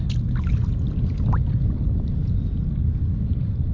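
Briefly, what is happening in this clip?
Steady wind rumble on the camera microphone on open water.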